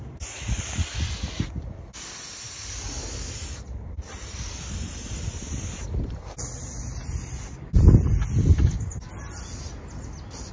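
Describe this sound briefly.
Aerosol spray paint can hissing as it sprays outline lines.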